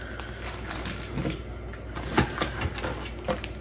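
Wax melt packages being handled and set down: a scattered run of faint clicks, taps and light rustles.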